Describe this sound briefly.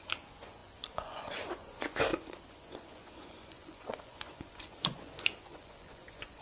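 Close-miked eating sounds of semolina fufu with slimy okra soup, eaten by hand: scattered wet mouth clicks and smacks while chewing.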